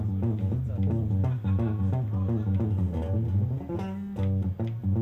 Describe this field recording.
evening at china shop (Čajnašop), the vitual center of polenta festival, Frenk and Matthej rehearsing.